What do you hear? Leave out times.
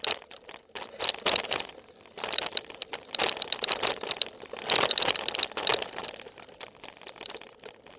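Downhill mountain bike running fast over a rough dirt and rock trail, rattling and clattering in irregular bursts as it hits bumps, with sharp knocks throughout.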